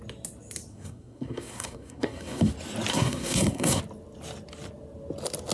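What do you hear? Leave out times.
Handling noise as things are moved about on a table: scattered clicks and rustling.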